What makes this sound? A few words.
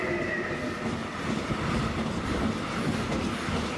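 freight train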